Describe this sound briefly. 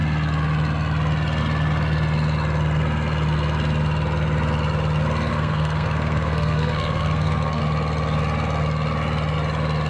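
Powertrac Euro 60 tractor's three-cylinder diesel engine running steadily under load while it pulls a disc harrow through tilled soil.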